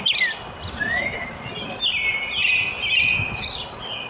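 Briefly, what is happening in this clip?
A chorus of small birds chirping and twittering, many short quick notes overlapping. It starts abruptly after near silence and carries on without a break.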